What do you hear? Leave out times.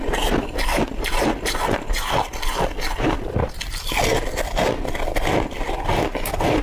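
Close-miked chewing and crunching of frozen shaved ice, a dense run of crackling crunches as the ice breaks between the teeth, with a metal spoon scraping the frozen block.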